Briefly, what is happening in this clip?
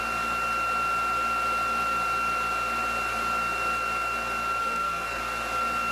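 ReGenX generator test rig running, its electric prime-mover motor spinning the rotor with a steady two-tone high whine over a rushing hiss, while the generator output is switched onto load.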